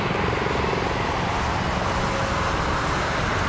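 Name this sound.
rumble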